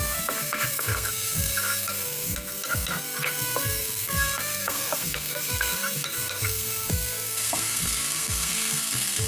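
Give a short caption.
Chopped onion frying in ghee with spices in a pan, sizzling steadily.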